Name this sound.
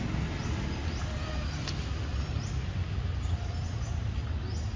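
chirping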